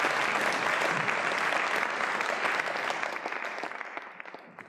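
Audience applauding, a dense patter of many hands clapping. It fades over the last two seconds and cuts off abruptly near the end.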